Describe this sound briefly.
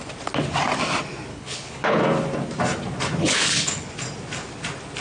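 Handling sounds on a stainless steel tank bottom: hands rubbing and sweeping across the sheet metal and its welded studs, with scattered light clicks and knocks of metal parts being set down.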